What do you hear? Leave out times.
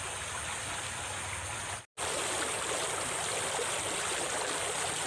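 Water running fast down a small stream channel, a steady rushing.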